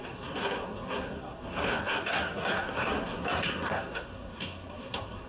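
A stainless steel post being unscrewed by hand from a Cornelius keg: a run of faint metallic clicks and rubs as the loosened threads turn.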